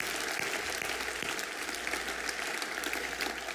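A congregation applauding as the applause dies away, with four sharp single hand claps close by, about two or three a second, in the first second and a half.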